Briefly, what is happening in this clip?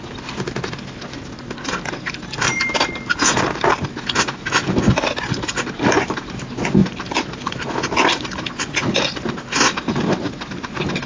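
Close-up eating sounds: noodles and enoki mushrooms being slurped and chewed, with a fork clicking and scraping on the tray.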